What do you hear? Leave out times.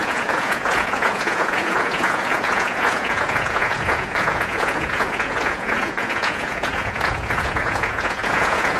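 Theatre audience applauding.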